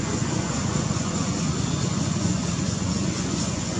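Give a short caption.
Outdoor background of motor traffic: a steady low engine hum.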